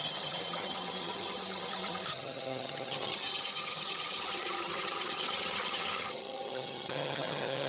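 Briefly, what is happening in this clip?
Band saw running with a steady motor hum.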